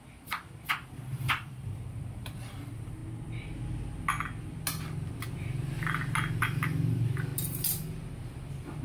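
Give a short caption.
Kitchen knife slicing a peeled cucumber on a plastic cutting board.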